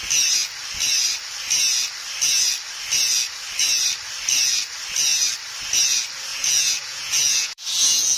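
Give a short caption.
Angle grinder with an abrasive disc grinding a leaf-spring steel kukri blade.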